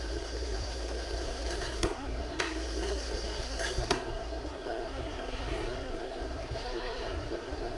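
Pulsed jewelry laser welder firing single shots on a gold hollow earring, each pulse a sharp click: about five clicks between one and a half and four seconds in, over a steady machine hum.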